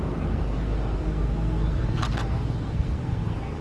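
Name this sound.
forest ambience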